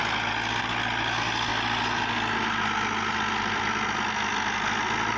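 Tractor diesel engine, a Mahindra DI 575 fitted in an old International tractor, running steadily under load while it pulls a seven-foot rotavator through the soil.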